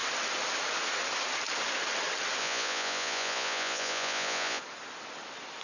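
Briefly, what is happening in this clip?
Strong river current rushing past a concrete bank, a steady rush of water with a few sharp clicks.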